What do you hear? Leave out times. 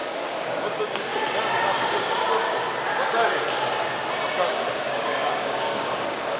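Indistinct, echoing chatter of people in a large sports hall, with no single voice standing out.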